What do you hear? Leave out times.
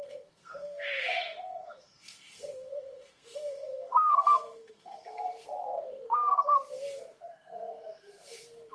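Zebra dove (perkutut) cooing.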